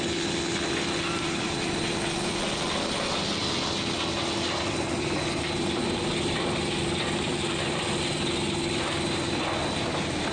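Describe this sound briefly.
Snack food production line machinery running continuously, an extruder and conveyor motors, with a steady hum and a thin high whine over an even mechanical noise.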